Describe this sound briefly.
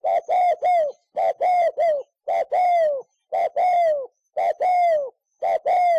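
Spotted dove cooing.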